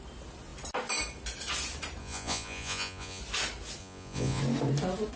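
Chopsticks and porcelain bowls clinking during a hot-pot meal: a run of light clinks and taps, the sharpest about a second in, then a louder, lower sound near the end.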